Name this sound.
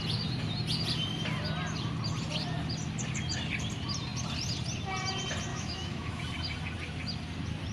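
birds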